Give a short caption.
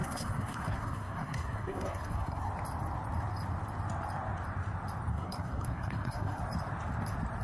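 Hoofbeats of a saddled horse moving around a dirt pen: soft, irregular thuds and clicks over a steady background noise.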